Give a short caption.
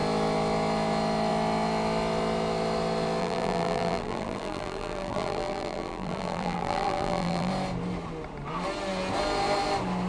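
A competition car's engine heard from inside the cabin, held at high revs through long straights.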